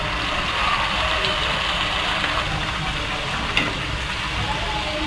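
Raw-banana poori deep-frying in hot mustard oil in a pan: a steady sizzle of bubbling oil, with one light metallic click about three and a half seconds in as a wire slotted spoon touches the pan.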